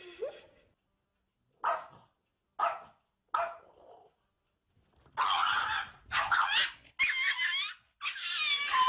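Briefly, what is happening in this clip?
Dogs barking and growling.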